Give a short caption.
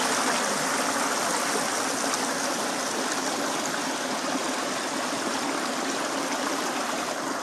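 A small forest stream, partly under ice, running with a steady rush of water.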